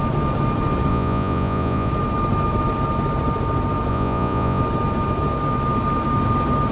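Helicopter rotor and engine running steadily, heard from inside the cabin, a dense low rumble with a steady high whine over it.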